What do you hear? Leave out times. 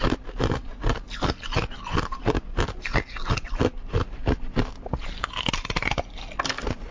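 Close-miked crunching of hard clear ice as it is bitten and chewed: a dense, irregular run of sharp cracks and crunches throughout.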